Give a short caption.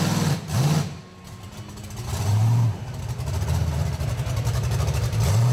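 Rock bouncer buggy's 800-horsepower Chevy V8 revving hard in repeated blips and bursts as it climbs a near-vertical ledge.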